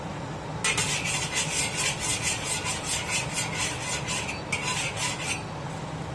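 Metal wok spatula scraping around the inside of an iron wok heating on the stove, in quick repeated strokes, about three a second, that start about half a second in and stop shortly before the end.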